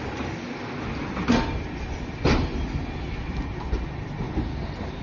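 Indian Railways passenger train pulling out, its rear luggage van rolling away with a steady low rumble. Two sharp metallic clacks about a second apart, the first the loudest, as wheels cross rail joints.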